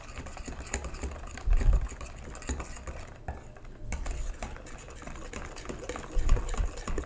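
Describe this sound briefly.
Flour being stirred into wet muffin batter in a mixing bowl: a continuous run of quick scraping clicks of the utensil against the bowl, with a few dull knocks.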